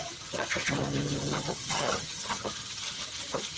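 Food sizzling in butter in a frying pan on a gas stove, a steady hiss broken by several sharp clicks and knocks of a utensil against the pan.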